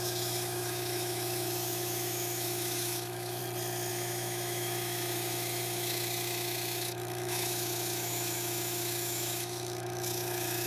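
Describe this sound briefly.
Stationary disc sander running with a steady motor hum.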